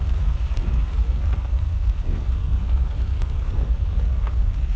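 Steady low rumble inside a car driving through a flooded street, with a few faint ticks.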